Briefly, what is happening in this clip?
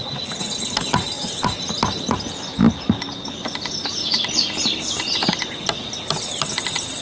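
Dawn chorus of birds chirping and calling, over a steady high insect drone.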